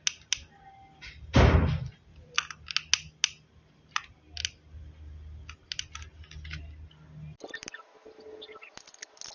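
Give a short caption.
Scattered light clicks and taps of craft materials being picked up and handled.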